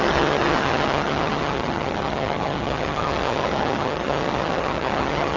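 Ocean surf breaking and washing up on a sandy beach: a steady, even rushing noise with no distinct breaks.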